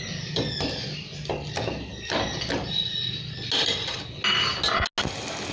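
A steel spoon clinks against a plate and the rim of a metal pot as gulab jamuns are spooned one by one into warm sugar syrup: a string of light clinks and taps, the loudest about four and a half seconds in. The sound then cuts out sharply for an instant, leaving a faint steady hiss.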